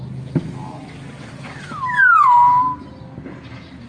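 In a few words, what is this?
hill myna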